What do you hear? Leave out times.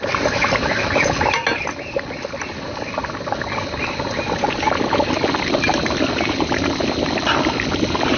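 Mutton stew bubbling and simmering in a large metal pot over a wood fire.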